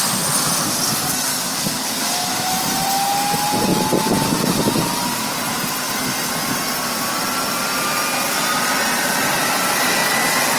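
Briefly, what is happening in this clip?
Eurocopter EC135 rescue helicopter starting up: its turbine whine climbs slowly in pitch, and the sound grows steadily louder.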